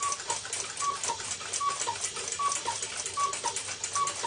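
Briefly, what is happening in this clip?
Chelsea ship's bell clock movement running, its escapement ticking rapidly and evenly.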